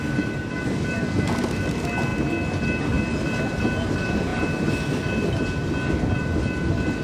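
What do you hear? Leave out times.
Freight train of tank cars and covered coil cars rolling steadily across a steel trestle: a continuous rumble of wheels and cars, with a steady high whine throughout.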